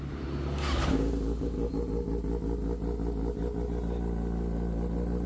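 Kawasaki Ninja sportbike's inline-four engine starting on the electric starter about a second in, then idling steadily through an aftermarket titanium exhaust.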